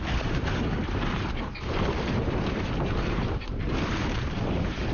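Mountain bike riding a dirt trail: wind buffeting the microphone over a steady low rumble of tyres and frame on the rough ground. The noise is loud and continuous, dropping briefly twice.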